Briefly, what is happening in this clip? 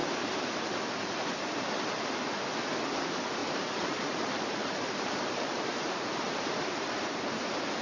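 Waterfall rushing steadily: an even, unbroken hiss of falling water with little low rumble.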